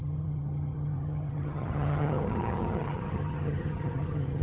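A truck passing close by at highway speed: its engine drone and the rush of tyres and air build to a peak about two seconds in, and the engine's pitch drops as it goes past.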